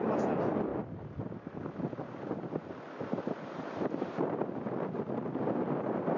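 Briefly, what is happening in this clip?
Strong blizzard wind buffeting the microphone, a dense gusting rush.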